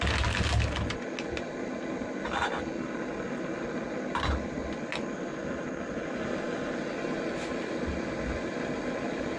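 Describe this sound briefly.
A Sapporo Ichiban instant noodle block being snapped into quarters inside its plastic packet: crackling, crunching and crinkling of the wrapper.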